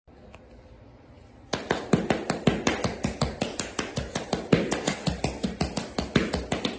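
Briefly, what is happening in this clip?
Tap shoes striking a hard studio floor in fast rhythmic runs of taps.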